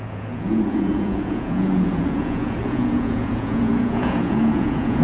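Lamborghini supercar engine running at low revs with a shifting note, then revving sharply upward near the end.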